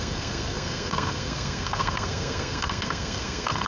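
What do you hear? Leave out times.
Axe blade working into a small piece of wood held on a stump: irregular faint clicks and short scraping cuts.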